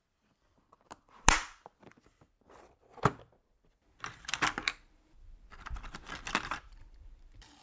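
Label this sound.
spray paint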